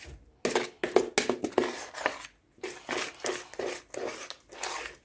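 Spoon stirring thick, sticky clear slime made from glue and contact lens solution in a plastic mixing bowl: a run of short, irregular sticky, wet stirring sounds, a few each second. The slime is still short of its final consistency.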